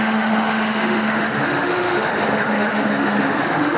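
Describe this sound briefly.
Steady engine drone with a low hum that wavers slightly in pitch, with no break.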